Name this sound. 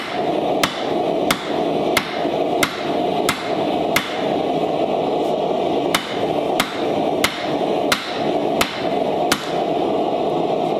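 hammer on anvil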